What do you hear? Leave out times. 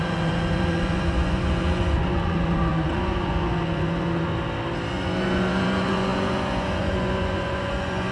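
Triumph Street Triple 765 RS inline-three engine heard from the rider's seat under way.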